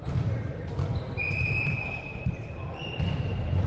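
Indoor volleyball play in a gym hall: a volleyball struck with sharp thuds, and a few brief high squeaks typical of sneakers on the court floor, with players' voices faint underneath.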